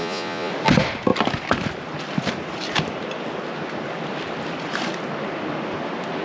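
An axe splitting small pieces of firewood on a stump chopping block. One loud chop comes about half a second in, followed by several lighter knocks of wood over the next couple of seconds.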